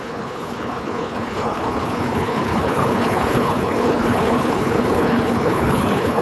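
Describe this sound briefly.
Tokaido Shinkansen train coming to rest and standing at the platform, its electrical equipment giving a steady hum with several constant tones.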